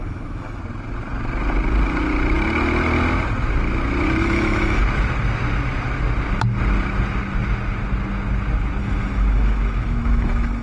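Dual-sport motorcycle engine running on the move, heard from the rider's helmet camera, revving up twice in rising pulls between about one and five seconds in. A single sharp click comes about six seconds in, and then the engine runs more steadily.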